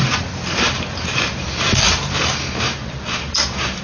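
Lay's Crispy Taco potato chips being chewed with the mouth closed: faint, irregular crunches, with one sharper crunch about two seconds in and another near the end.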